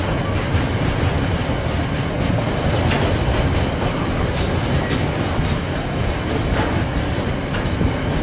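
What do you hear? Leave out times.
Container freight train wagons rolling past in a steady rumble, with occasional clicks of the wheels over the rail joints.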